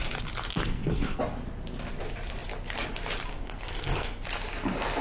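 Small plastic bags of diamond-painting drills crinkling as they are handled. There are a few sharp crinkles in the first second and a half, then fainter rustling.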